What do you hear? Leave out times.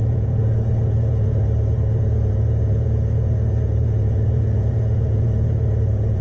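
Fiat 180-90 tractor's six-cylinder diesel engine running steadily under load while pulling a Vogel & Noot reversible plough.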